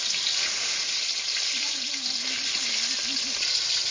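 Fish frying in hot oil in a pan, a loud, steady sizzle.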